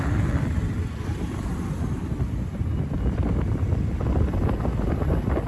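Wind buffeting the microphone on a moving motorcycle, a steady low rumble with motorcycle engine and road noise underneath.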